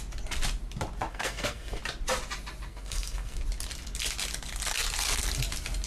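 Trading-card pack wrapper crinkling and tearing open by hand, with cardboard box handling: a run of irregular crinkles and rips, loudest about five seconds in.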